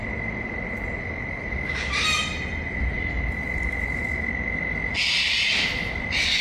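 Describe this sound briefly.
A steady high-pitched insect trill carries on throughout.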